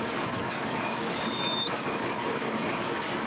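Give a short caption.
Small sheet-fed offset printing press running, a steady mechanical clatter with a fast regular beat as it feeds and prints sheets.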